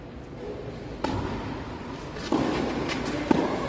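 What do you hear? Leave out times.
Tennis ball being struck by rackets and bouncing on the court during a rally.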